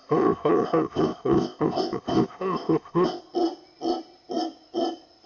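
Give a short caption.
Mantled howler monkeys roaring.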